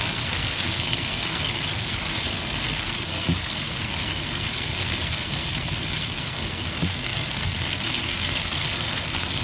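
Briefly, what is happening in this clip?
Inside a car driving on a highway in heavy rain.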